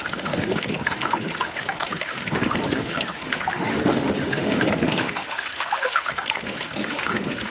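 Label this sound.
stream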